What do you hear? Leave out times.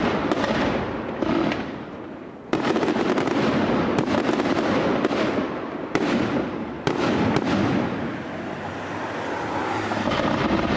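Aerial fireworks display going off in a dense, near-continuous barrage of bangs and crackling shell bursts.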